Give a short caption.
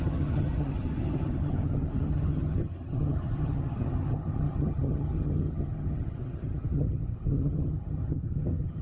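Embraer 190 jet's twin GE CF34-10E turbofans at takeoff power as it rolls, lifts off and passes overhead.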